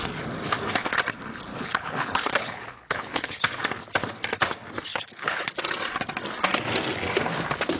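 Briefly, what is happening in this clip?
Skateboard rolling on a concrete driveway: steady wheel roar broken by many sharp clacks of the board's tail and wheels striking the concrete.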